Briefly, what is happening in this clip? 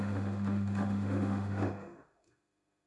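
Daewoo DWD-FT1013 front-loading washing machine on its rinse cycle: the drum motor hums steadily as the wet laundry churns.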